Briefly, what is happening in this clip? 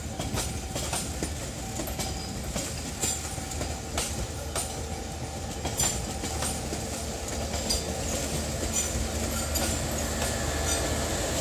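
Passenger coaches rolling slowly past on station track, their wheels clicking over the rail joints.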